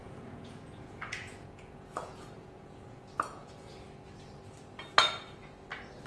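Kitchen knife cutting yardlong beans on a dark round board: about five sharp, separate knocks of the blade against the board, spaced irregularly, the loudest about five seconds in.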